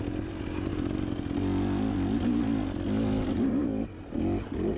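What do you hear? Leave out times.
Dirt bike engine being raced off-road, revving up and easing off again and again, with clatter and knocks from the bike through the rough terrain.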